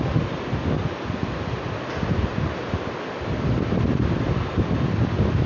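Uneven low rumbling of moving air buffeting the microphone, rising and falling without any clear rhythm.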